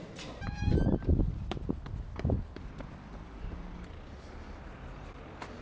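Knocks, thuds and rustling from a handheld camera being carried along, with a short squeaky tone about half a second in. From about two and a half seconds in, a steady low street-traffic background.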